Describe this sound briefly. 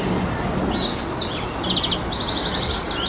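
Small birds chirping and singing in short phrases on and off over a steady background of outdoor noise.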